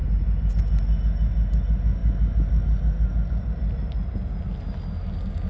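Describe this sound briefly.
Diesel freight locomotives rolling slowly past with a heavy low rumble and a thin, high wheel squeal.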